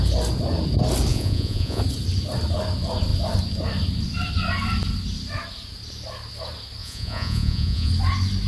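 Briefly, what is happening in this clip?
Kittens moving about in short grass right by a ground-level microphone.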